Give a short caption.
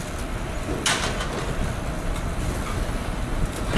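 Steady street traffic noise picked up while riding a bicycle.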